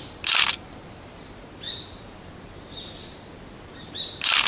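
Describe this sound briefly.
Small birds chirping in quick runs of notes.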